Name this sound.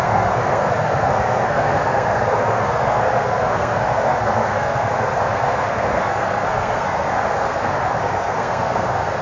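train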